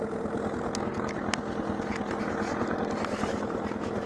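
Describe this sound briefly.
ATV engine idling steadily at close range, its pitch wavering slightly now and then.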